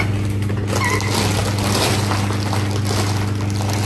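Plastic bread bag crinkling as it is handled and reached into, loudest between about one and two seconds in, with light clicks of forks on ceramic plates and a brief high squeak about a second in, over a low steady hum.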